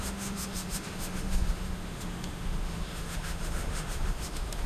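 Kitchen knife slicing through raw shark meat against a wooden chopping board: a run of quick scratchy strokes, a pause, then another run of strokes.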